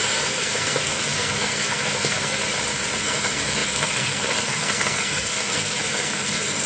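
Tofu frying in a pan with satay sauce: a steady sizzle.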